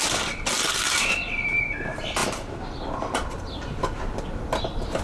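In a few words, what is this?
packaging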